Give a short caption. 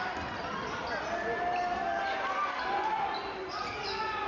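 Live gym sound of a basketball game: a basketball bouncing on a hardwood court under overlapping shouts and chatter from players and spectators, echoing in a large hall.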